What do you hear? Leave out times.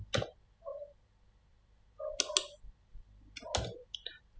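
Irregular clicks of a computer mouse and keyboard keys, single and in quick pairs, as the modeller works in Blender.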